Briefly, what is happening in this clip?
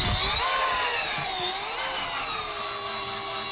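Electric deep-drop fishing reel's motor whining as it winds in line with a fish on, its pitch rising and falling as the fish pulls against it and the motor labours under the load.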